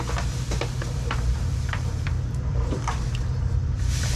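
Sugar being stirred into grape juice in a pot: a spoon knocking lightly against the pot in irregular clicks about two a second. A short hiss comes near the end, and a steady low hum runs underneath.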